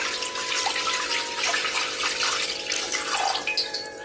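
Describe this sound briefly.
A litre of milk being poured into a pan of hot caramel syrup.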